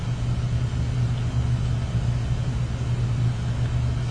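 A steady low hum with no other clear sound.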